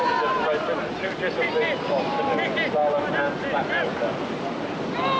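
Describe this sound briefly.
Spectators shouting encouragement to a slalom kayaker over the steady rush of whitewater.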